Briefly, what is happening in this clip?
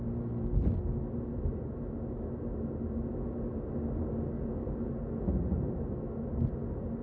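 Hyundai Veloster N's turbocharged four-cylinder engine and exhaust heard from inside the cabin while driving, a steady drone held at high revs with a few short clicks.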